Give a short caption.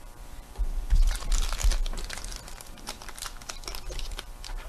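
Foil wrapper of a Panini Prizm baseball card pack crinkling and tearing as gloved hands open it.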